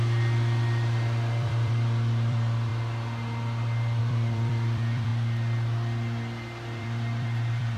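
Steady low mechanical hum with a few fainter higher overtones, easing briefly a little before the end: a motor-driven machine running.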